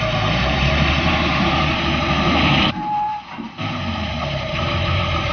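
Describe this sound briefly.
Film soundtrack of a truck engine running and revving under strain, with mechanical knocks and steady machine tones, the sound changing abruptly at several cuts.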